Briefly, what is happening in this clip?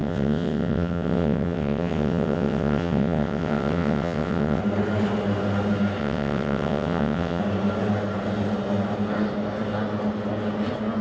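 Kyotei racing boats' two-stroke outboard engines running at racing speed, heard across the water as a loud, steady drone.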